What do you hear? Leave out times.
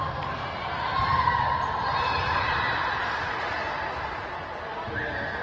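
Indoor volleyball gym.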